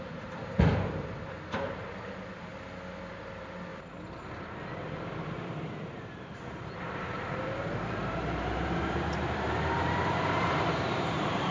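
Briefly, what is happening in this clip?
Volvo FH tipper truck's diesel engine running steadily while it unloads asphalt into a paver.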